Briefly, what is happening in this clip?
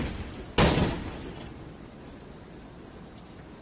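Axe blows on a Ford Thunderbird's body.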